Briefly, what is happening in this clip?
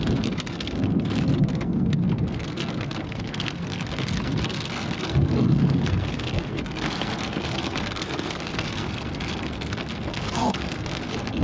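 Heavy rain beating steadily on glass.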